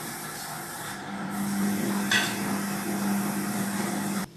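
Warm sugar syrup poured from a metal ladle over freshly baked pastries in a glass dish: a steady noise of liquid pouring and soaking in, with a single click about two seconds in. The sound stops abruptly near the end.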